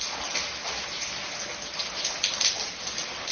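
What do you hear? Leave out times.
Rain falling, with many separate drops striking nearby surfaces as sharp clicks.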